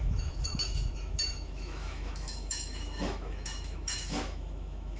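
A spoon clinking against a ceramic bowl while food is scooped, about half a dozen light clinks that each ring briefly.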